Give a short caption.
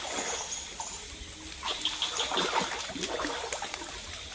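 A person wading through shallow swamp water, with irregular splashing and sloshing at each step.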